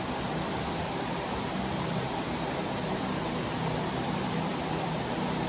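Steady rain falling on trees, grass and a shed roof: a continuous, even hiss with no single drops standing out, and a faint low hum underneath.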